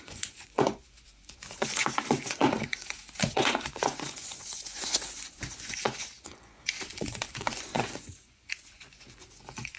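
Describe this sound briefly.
Snap-off utility knife blade scraping the crust off a large lump of dry clay in irregular strokes, with crumbs crackling off and a few sharp cracks.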